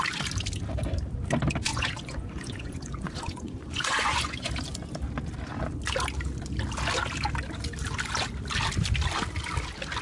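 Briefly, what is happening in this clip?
Water trickling and wet mud being handled in short, irregular splashy bursts.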